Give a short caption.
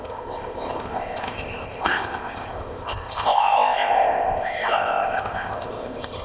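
Badminton doubles rally in a large sports hall: sharp racket strikes on the shuttlecock and footfalls on the wooden court floor, with players' short calls echoing.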